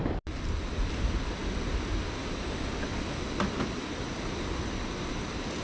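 Steady outdoor background noise, an even rushing hiss with no clear source, which drops out for an instant just under half a second in; a faint click about three and a half seconds in.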